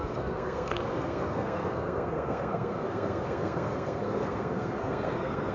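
Steam rushing steadily out of a fumarole vent in a geothermal field, a constant hiss and rush with no let-up.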